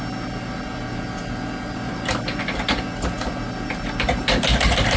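Keystrokes on a Dell QuietKey keyboard: a few soft clicks about two and a half seconds in, then a quicker cluster near the end, over a steady low hum. The keys are being pressed to try Ctrl-Alt-Delete on a hung Windows 98 boot, which the computer doesn't respond to.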